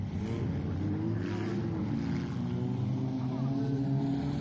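Engines of several compact-class dirt-track race cars running at once, their pitch rising and falling as the cars accelerate and back off around the oval.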